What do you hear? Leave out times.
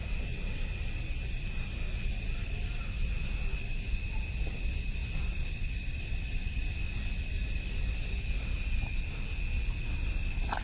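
Night insects such as crickets chirring steadily in two continuous high-pitched tones, over a constant low rumble of microphone handling noise.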